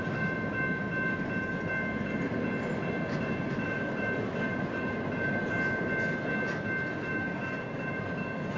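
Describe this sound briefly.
A train of empty steel ore hopper cars rolling past: a steady, loud rumble of wheels on rail, with several steady high ringing tones over it.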